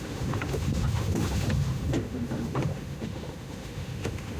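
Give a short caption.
Wind buffeting the microphone and water slapping against a small open boat, with a few sharp knocks on the hull.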